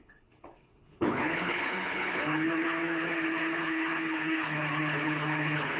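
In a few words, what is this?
mixer grinder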